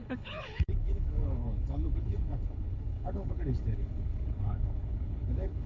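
Steady low rumble of a Mahindra vehicle's engine and road noise heard inside the cab while it is being driven, starting after an abrupt cut about half a second in, with people talking over it.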